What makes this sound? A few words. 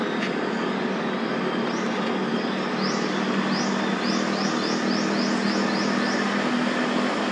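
outdoor ambience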